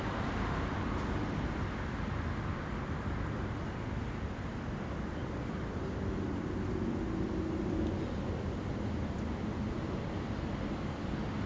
Hamilton Park, Allentown, PA, USA - South Muhlenberg Street
Here you can hear the constant traffic that passes through Hamilton Street, however, you can still hear the Muhlenberg Bell toll even at this distance from the bell tower.